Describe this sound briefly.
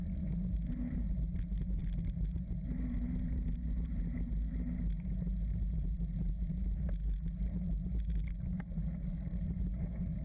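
Steady wind rumble on a mountain biker's action-camera microphone, with the rattle and crunch of the bike's tyres over a rough dirt track and scattered short clicks from the bumps.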